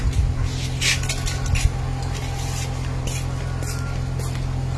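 Short rustling bursts from tomato plant foliage being handled, about eight in five seconds, over a steady low hum.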